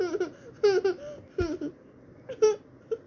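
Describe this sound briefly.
A young child laughing in many short bursts of giggles.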